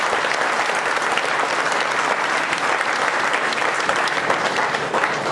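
Audience applauding: dense, steady clapping that thins out into scattered claps near the end.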